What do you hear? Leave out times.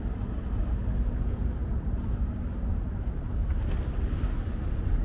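Wind rumbling on the microphone, with a faint steady engine hum underneath that drops in and out.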